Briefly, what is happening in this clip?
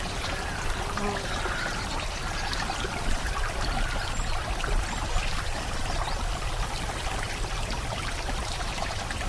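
Steady sound of flowing water, a trickling stream running without a break.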